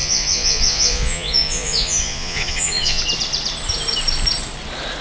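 Small songbirds singing: a quick run of about seven high falling chirps in the first second, then several separate high whistled notes, over a low steady hum.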